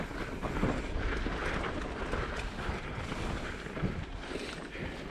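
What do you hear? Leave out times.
Mountain bike ridden fast down a rough trail: tyres rumbling over rocks and roots, with the frame and chain rattling and many sharp knocks.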